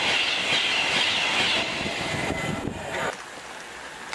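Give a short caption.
Virgin Class 390 Pendolino electric train passing at speed close by.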